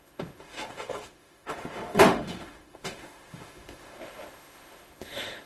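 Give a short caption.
Rummaging among workshop tools for a pozi screwdriver: scattered knocks, clicks and rattles.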